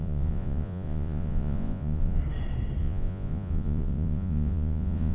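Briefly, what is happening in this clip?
Heavy rigid truck's diesel engine running steadily while driving, heard from inside the cab, mixed with road noise.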